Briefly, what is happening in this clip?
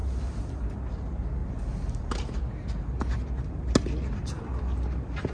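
A tennis ball struck by rackets in a doubles rally.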